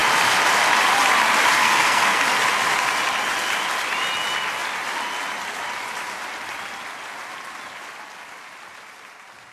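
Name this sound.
crowd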